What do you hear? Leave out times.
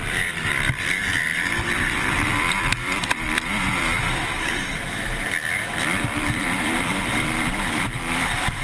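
MX2-class motocross bike engine at race pace, heard from the rider's helmet camera. The revs rise and fall over and over with throttle and gear changes.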